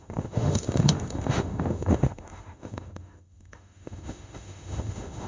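Dry crunching and rustling of forest-floor litter such as pine needles and cones. The loudest stretch starts just under half a second in and lasts about two seconds; the sound dies down, then softer crackling picks up again in the second half.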